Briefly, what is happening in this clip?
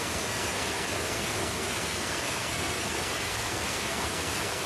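Steady rush of falling water from the Dolgoch Falls waterfall on the Nant Dol-gôch stream.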